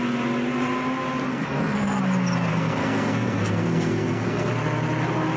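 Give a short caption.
GT race cars' engines running hard as they pass through a corner, the engine note falling and rising several times as they brake, shift and accelerate away.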